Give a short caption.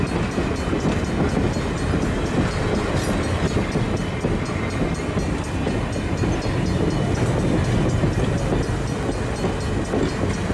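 Steam locomotive whistle, a chime of several tones, blowing for a grade crossing.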